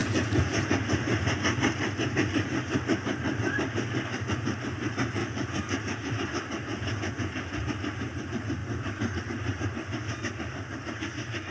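A motor or engine running with a rapid, even beat, slowly fading out.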